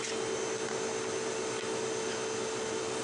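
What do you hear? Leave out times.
A steady machine hum and hiss, like a fan running, with four sharp metallic clinks of a metal ladle knocking against a stainless steel pot of boiled meat and bones.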